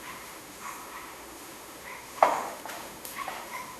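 A dog barks once, loud and sharp, a little past halfway through.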